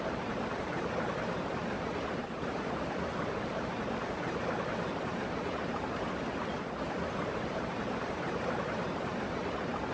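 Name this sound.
footsteps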